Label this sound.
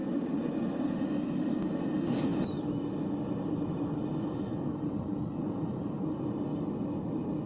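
gas forge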